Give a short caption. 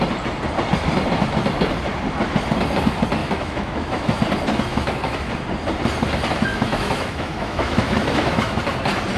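Loaded container flatcars of a freight train rolling past steadily, the wheels clattering over the rail joints in a running clickety-clack.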